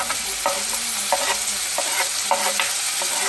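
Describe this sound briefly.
Chopped ox heart and tomatoes frying in oil in a non-stick frying pan: a steady sizzle, with a spoon stirring and clicking against the pan many times.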